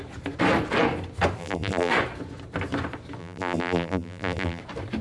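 Corrugated plastic dishwasher drain hose being pulled through a hole in a wooden cabinet wall, scraping and rubbing against the wood in a few uneven strokes.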